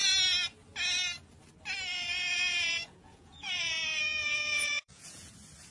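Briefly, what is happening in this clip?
Otters squealing while eating fish.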